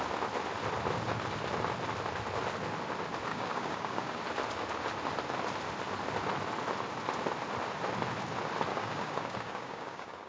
Moderate rain, Next to open window, Short, -23LUFS
Recorded in Budapest (Hungary) with a Zoom H1.
distant, field-recording, lightning, nature, thunder-storm, thunderstorm, window